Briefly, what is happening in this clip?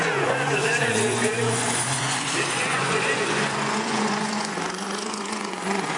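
Duramax diesel pickup engine with nitrous holding a steady low drone on the starting line.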